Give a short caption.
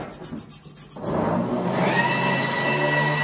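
A small metal tool scraping and rubbing along the rail groove of a chainsaw guide bar, clearing out packed gunk, over a steady hum.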